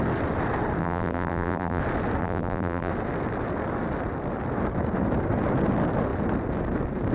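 Heavy wind buffeting the microphone of an action camera mounted on a radio-controlled airplane's wing: a steady rushing noise with no clear tone, swelling briefly about five and a half seconds in.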